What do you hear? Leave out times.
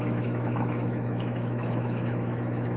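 Aquarium pump running with a steady low hum while water trickles in the tank, with a few faint drips.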